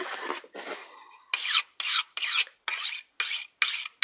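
A long knife blade being stroked against a handheld sharpening stone, sharpening its edge. The quick, even strokes begin about one and a half seconds in, at roughly three a second.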